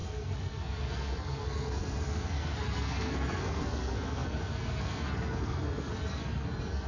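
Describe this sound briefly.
BNSF freight train of autorack cars rolling past close by: a steady, loud rumble of steel wheels on the rails.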